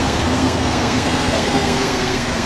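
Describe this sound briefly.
Rubber-tyred metro train approaching through the tunnel and pulling into the station.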